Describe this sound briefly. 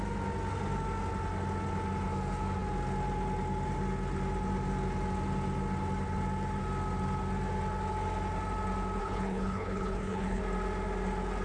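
T-40 tractor's air-cooled diesel engine running steadily under load while pulling a harrow, heard from inside the cab, with a steady high whine over the low rumble.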